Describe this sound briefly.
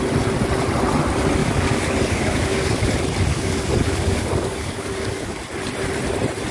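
Jets of a lit plaza fountain splashing into their pool: a steady rush of falling water, with a faint steady hum under it.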